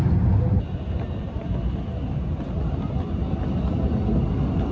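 Tram at a city tram stop: a steady low rumble with a thin, high, steady whine over it. About a second in, the louder rumble of a tram on the move cuts off and the quieter sound takes over.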